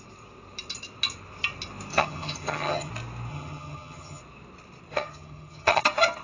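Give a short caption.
Aluminium cooking pot with oil heating on a gas stove.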